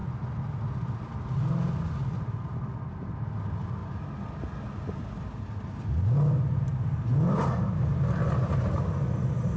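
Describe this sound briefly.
2013 Ford Mustang GT's 5.0 Coyote V8 through long-tube headers, a catted X-pipe with resonator delete and a Magnaflow Street Series axle-back, heard from inside the cabin while driving.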